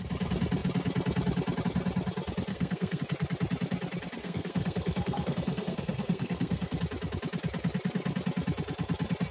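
Fishing boat's engine idling with a steady, rapid thumping of about eight or nine beats a second.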